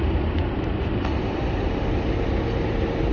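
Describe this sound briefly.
Steady low rumble of an idling engine.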